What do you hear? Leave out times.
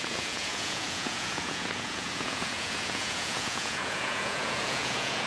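Steady rain falling.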